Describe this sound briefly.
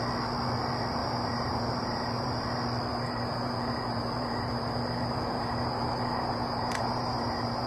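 Crickets chirping steadily in one continuous high-pitched trill, over a low steady hum and background hiss.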